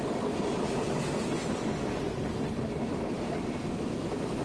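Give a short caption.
Tank cars and covered hoppers of a long freight train rolling past close by: a steady, loud noise of steel wheels running on the rails.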